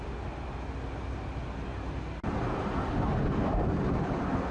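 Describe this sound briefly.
Diesel train engine running steadily with a low rumble.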